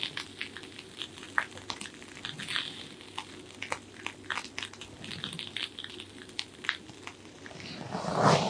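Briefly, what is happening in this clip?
Fingertips massaging and working through hair on the scalp close to the microphone: a dense, irregular run of soft crackles and rustles.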